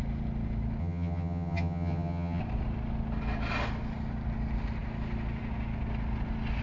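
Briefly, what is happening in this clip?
Two Class 37 diesel locomotives (97302 and 37254), each with an English Electric V12 engine, idling while standing at a signal, a steady low engine throb.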